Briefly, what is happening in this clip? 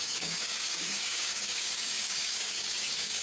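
Eggplant slices sizzling loudly as they fry in hot mustard oil in a pan.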